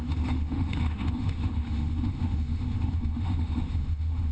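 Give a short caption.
Car driven along a dirt track, heard through a camera mounted on its bonnet.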